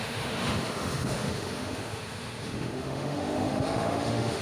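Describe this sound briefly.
Heavy cargo truck passing close by.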